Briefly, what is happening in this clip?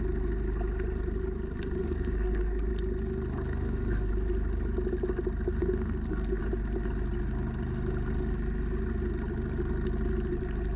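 Steady, muffled drone of a boat engine heard underwater, a low rumble with a few steady tones above it.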